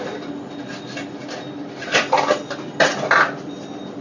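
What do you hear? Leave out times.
Dishes and kitchen utensils being handled on a counter.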